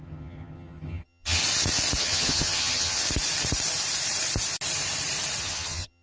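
Food frying in hot oil in a pan: a steady sizzling hiss dotted with pops and crackles. It starts abruptly about one and a half seconds in, after a moment of faint room tone, and breaks off for an instant near the end.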